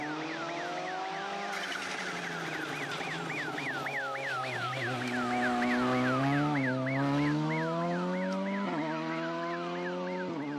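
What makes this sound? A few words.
car siren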